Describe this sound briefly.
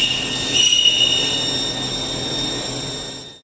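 Haas TL-1 CNC lathe running a machining cycle under flood coolant.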